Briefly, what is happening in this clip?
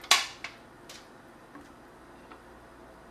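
Light taps and scrapes as chopped tomato and chili are pushed off a metal tray into a pot.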